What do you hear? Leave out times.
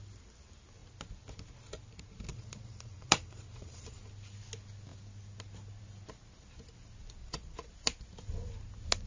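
Scattered small clicks and taps from a screwdriver and screws being handled while the screws are fitted around a laptop screen's hinge.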